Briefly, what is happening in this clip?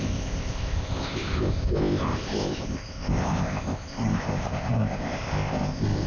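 Pressure washer running: a steady drone from its motor and pump under the hiss of the water jet as the lance sprays into a car's wheel arch and tyre.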